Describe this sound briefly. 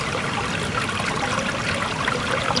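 Steady trickling, running water, even and unbroken throughout.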